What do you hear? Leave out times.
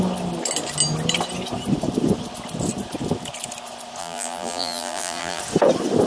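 Metal camping cookware being handled and assembled: pot, frying pan, lid and wire pot stand clinking and knocking against each other.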